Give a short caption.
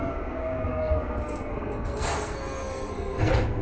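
Seibu 2000 series electric train slowing down: its traction motor and gear whine falls steadily in pitch over the rumble of wheels on rail, which gradually quietens, as the train comes in to stop.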